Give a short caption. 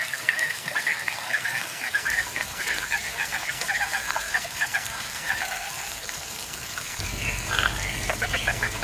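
Toco toucan calling.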